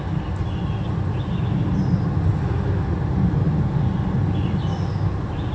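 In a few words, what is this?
sprayer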